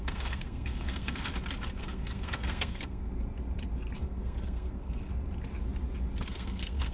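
Paper fast-food bag rustling and crinkling as a hand rummages inside it for about three seconds, then a few quieter scattered crinkles, over a low steady hum.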